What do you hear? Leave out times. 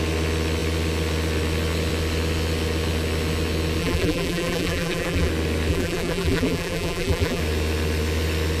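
Paramotor engine and propeller running steadily in flight: a loud, unchanging drone that holds one speed throughout.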